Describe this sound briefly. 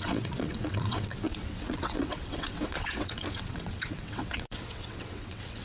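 Close-up mouth sounds of chewing and crunching chalk and clay mixed into a creamy paste: many irregular sharp crunches and clicks between softer chewing.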